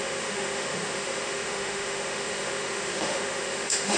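Steady hum of a running Apple Lisa 2/5 and its ProFile hard disk, a few low steady tones over a faint hiss. Near the end come a couple of sharp clicks of the Lisa mouse button.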